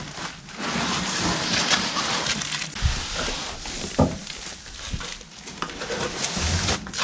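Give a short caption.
A large cardboard box scraping and rustling as it is slid out of a pickup bed onto a hand truck.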